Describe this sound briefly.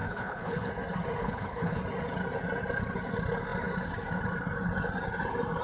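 Gas burner of a small metal-melting furnace being lit: a few sharp pops and sputters.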